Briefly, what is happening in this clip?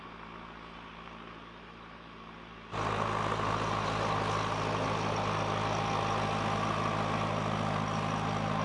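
Fendt Vario 415 tractor's six-cylinder diesel engine running steadily under load while pulling a reversible mounted plough through the soil. The drone jumps abruptly between louder, nearer stretches and a quieter, more distant one a few times.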